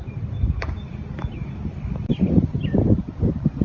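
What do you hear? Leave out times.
Wind buffeting a phone's microphone outdoors.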